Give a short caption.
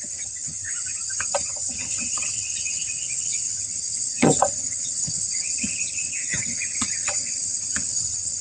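Steady high drone of insects.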